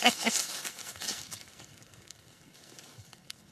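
A person laughing in quick repeated bursts that end about half a second in. Faint rustling and steps in dry leaves follow, then it settles to near quiet.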